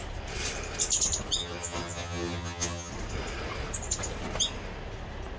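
Small aviary finches chirping: a quick run of short, high chirps about half a second in, then scattered single chirps, one near the end.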